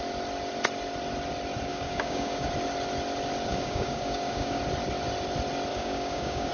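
A small motor running steadily: an even mechanical hum with several steady tones over a low rumble, with two light clicks about a half and one and a half seconds in.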